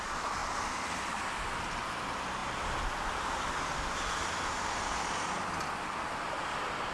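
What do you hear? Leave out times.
Steady road traffic noise from cars and vans passing on a multi-lane road.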